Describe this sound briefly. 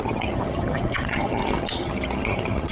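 Close-miked chewing and biting of blood sausage and boiled pork: many wet mouth clicks, with a few louder, longer bursts of eating noise.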